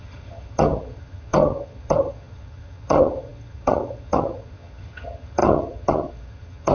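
Stylus pen tapping against the glass of an interactive touchscreen board while handwriting a word: about a dozen short, irregular taps.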